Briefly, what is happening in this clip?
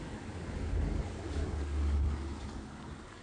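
Stormy wind and rain noise buffeting the microphone.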